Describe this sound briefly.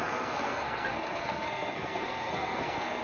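ROPA self-propelled sugar beet harvester running at work in the field: its engine and lifting and cleaning machinery make a steady, loud mechanical din, with a faint whine that wavers slowly in pitch.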